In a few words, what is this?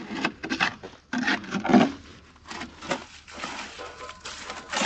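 trowel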